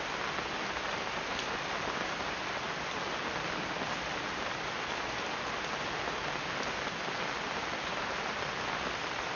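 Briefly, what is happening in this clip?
Steady rain falling on a leafy broadleaf forest canopy, an even hiss with scattered sharp ticks of single drops close by.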